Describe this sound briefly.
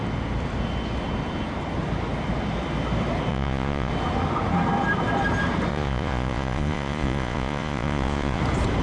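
Stadler Citylink tram-trains: one running past along the track.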